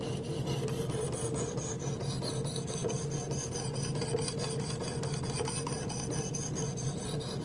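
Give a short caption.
An 800-grit abrasive plate on a Work Sharp Professional Precision Adjust knife sharpener rasps without a break as it is stroked up and down along the edge bevel of a clamped knife blade. This is the 800-grit stage, which works out the striations left by 320 grit.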